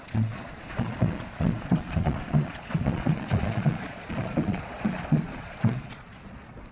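Horses splashing and sloshing water in a round stock-tank trough with their heads down in it, in irregular splashes with a sharp knock about five and a half seconds in.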